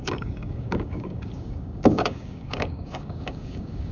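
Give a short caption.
A scatter of sharp clicks and knocks on a plastic fishing kayak.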